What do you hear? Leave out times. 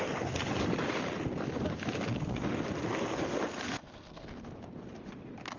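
Wind rushing over the microphone of a camera moving fast down a snow slope behind a snowboarder, mixed with the scrape of boards on snow.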